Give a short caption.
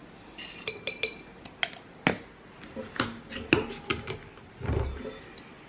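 Plastic scoop and powder tub being handled, the scoop clinking against the stainless-steel rim of a shaker bottle as pre-workout powder is tipped in, in a series of scattered clicks and taps.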